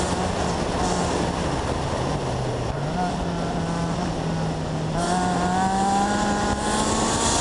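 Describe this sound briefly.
Rally car engine driven hard on a tarmac stage, heard from inside the car.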